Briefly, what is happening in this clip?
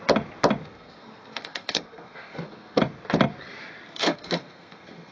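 Irregular sharp knocks and clicks of a blade tool being worked between a camper van's window frame and its aluminium body, prying the frame away.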